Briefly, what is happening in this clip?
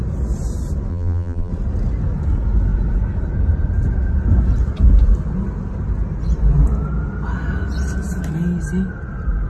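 Car cabin road noise.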